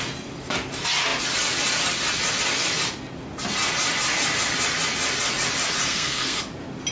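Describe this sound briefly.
Aerosol spray can being shaken.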